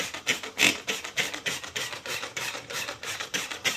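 Trigger spray bottle of Spray Nine cleaner pumped rapidly, a quick even run of short hissing squirts at about three to four a second, saturating a mini split's blower wheel.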